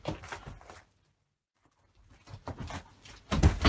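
Cardboard guitar shipping box being picked up and handled: scrapes, rustles and dull knocks. There is a brief break of dead silence about a second in, and the knocks grow louder near the end.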